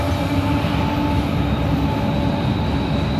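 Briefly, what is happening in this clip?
Freight train passing.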